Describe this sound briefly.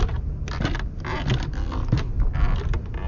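Footsteps on a wooden boardwalk at a walking pace, the planks creaking and knocking underfoot, over a steady low rumble.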